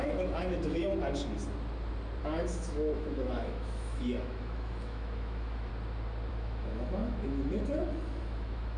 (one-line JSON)
{"title": "essen, old synagogue, installation", "date": "2011-06-08 22:59:00", "description": "On the first floor of the synagogue you can find a video installation that shows and describes traditional dances - her the sound of a speaker describing the movements that you can follow while watching.\nProjekt - Stadtklang//: Hörorte - topographic field recordings and social ambiences", "latitude": "51.46", "longitude": "7.02", "altitude": "76", "timezone": "Europe/Berlin"}